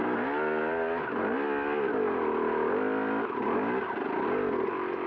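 Enduro dirt bike engine revving up and down, rising and falling in pitch about three times, then running lower and steadier for the last couple of seconds.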